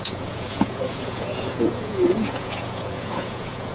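Bubble wrap and box packaging being handled: one sharp snap about a quarter second in, a softer click just under a second in, then a faint hummed murmur near the middle, over a steady low electrical hum.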